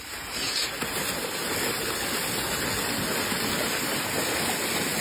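Water gushing out of a fish holding tank through a pulled gate and pouring down a metal chute, carrying the fish with it. It builds over the first two seconds into a steady rush.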